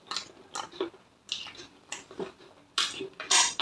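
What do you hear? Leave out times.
Close-up chewing and wet mouth sounds of someone eating rice and stew by hand.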